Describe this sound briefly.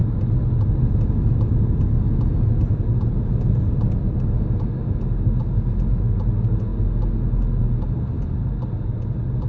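In-cabin sound of a Volkswagen Golf 7 GTD's 2.0-litre four-cylinder turbodiesel pulling at steady high revs over tyre and road noise.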